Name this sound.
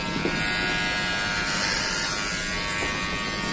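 hair clipper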